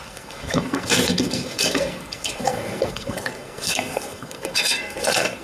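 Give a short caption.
Metal lamp shade and its fittings being handled.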